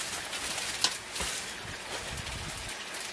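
LEGO set boxes being handled and shuffled: a handful of short cardboard knocks and rustles, the sharpest about a second in.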